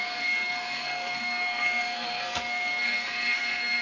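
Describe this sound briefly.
Stick vacuum cleaner running steadily, its motor giving a high, even whine over a rushing hiss, with a few light knocks.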